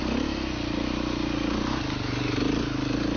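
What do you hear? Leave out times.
Dirt bike engine running at a fairly steady speed, with small rises and falls in pitch and some light clatter.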